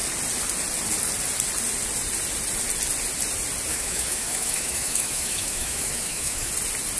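Light rain falling: a steady hiss with a few faint taps.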